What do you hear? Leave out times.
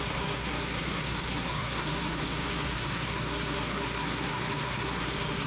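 Gas-powered pressure washer's engine running steadily, with the hiss of the water jet spraying.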